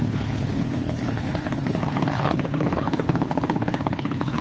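Dirt-track racing motorcycle engines running loud and steady with a fast, even pulse, one bike passing close by.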